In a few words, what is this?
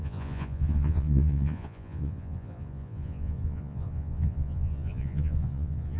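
ball kick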